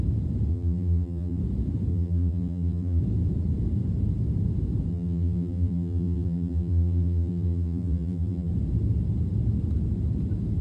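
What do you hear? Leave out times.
Steady low rumble of a jet airliner's engines heard inside the passenger cabin.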